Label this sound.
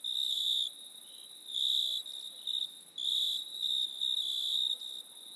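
cricket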